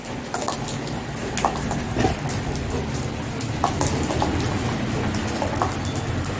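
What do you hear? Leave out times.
Steady rain, with a dense patter of individual drops and drips.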